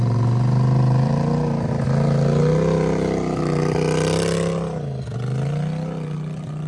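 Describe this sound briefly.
UTV engine revving hard, its pitch rising and falling again and again as the throttle is worked.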